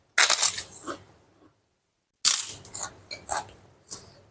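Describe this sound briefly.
Crunchy krupuk crackers being bitten and chewed close to the microphone.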